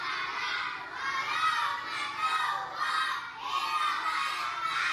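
A class of young children shouting together in unison, in loud phrases of about a second each with short breaks between.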